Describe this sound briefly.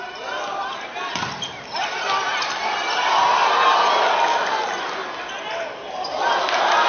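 Volleyball rally in an arena: a few sharp thumps of the ball being struck.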